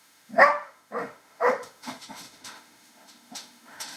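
Basset hound barking three times in play, short loud barks in quick succession, the first the loudest.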